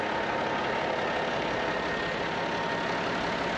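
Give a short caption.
Steady engine noise of an idling truck, even and unchanging throughout, with a faint steady whine over it.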